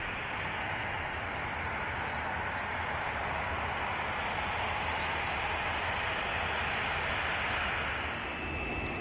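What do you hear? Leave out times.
Boeing 787-8 airliner's twin turbofan engines at takeoff power: a steady rushing jet noise that swells slowly as the plane rolls down the runway and climbs away.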